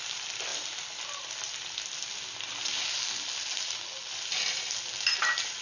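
Cut okra sizzling steadily as it fries in hot oil in a kadai, with a few short scrapes and knocks of a metal slotted spatula stirring it.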